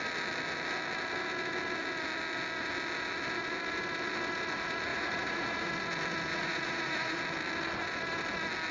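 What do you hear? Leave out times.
Hubsan X4 quadcopter's small motors and propellers whining, picked up close by the camera mounted underneath it; the pitch wavers up and down as it flies.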